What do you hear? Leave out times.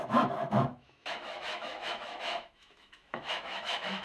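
Hand tools cutting and scraping a wooden block.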